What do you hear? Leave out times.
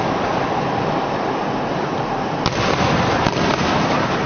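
Aerial firework shells bursting.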